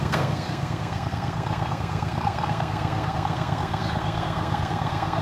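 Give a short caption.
Military six-wheel-drive truck's diesel engine running steadily under load while it tows a stuck Ford Explorer out of mud on a tow strap, with a high whine rising slowly through the pull.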